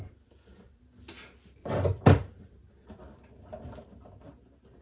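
Knocks and clatter of tools and plumbing fittings inside a kitchen sink base cabinet as the old water supply lines are loosened with pliers, with one sharp loud knock a little over two seconds in.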